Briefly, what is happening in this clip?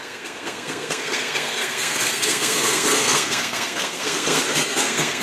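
Freight cars of a long mixed freight train rolling past close by: steel wheels rumbling on the rails with a continuous run of clicks and clacks.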